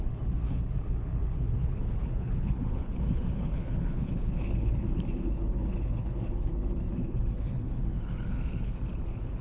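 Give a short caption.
Steady low rumble of a car driving, heard from inside its cabin.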